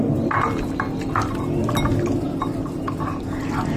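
Marinated chicken lollipops being mixed by hand in a ceramic bowl: fingers and pieces knock and clink against the bowl. The two loudest clinks come about half a second and just over a second in, with softer knocks between.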